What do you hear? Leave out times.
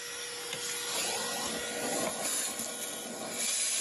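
Vacuum cleaner running, its hose nozzle sucking dirt out of a car's glovebox cavity: a steady whine whose suction note shifts as the nozzle moves about, with a couple of brief knocks later on.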